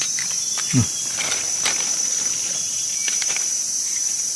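Steady high-pitched drone of forest insects, with a few faint clicks and scrapes as a small knife cleans soil from the stem of a freshly picked bolete mushroom.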